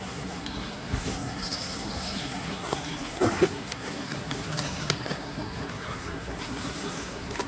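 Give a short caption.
Footsteps on a gravel path with scattered small clicks, a steady low hum and faint birdsong.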